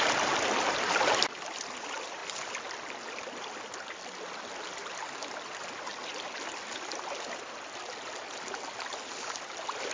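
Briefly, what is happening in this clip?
A river running over stones, a steady rushing of water.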